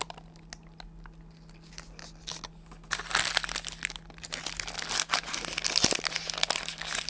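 Shawarma's paper wrapper crinkling and rustling as it is handled and torn back during eating. Scattered mouth clicks of chewing come first; the crinkling grows loud from about three seconds in until near the end.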